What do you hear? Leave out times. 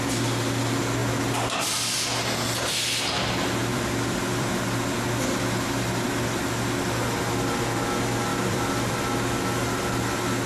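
LK Machinery TC-1200 vertical CNC drill-tap center running its program with a steady hum and a couple of single clicks.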